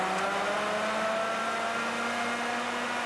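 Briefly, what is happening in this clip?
John Deere 5820 tractor's diesel engine running with a Myers airblast sprayer in tow.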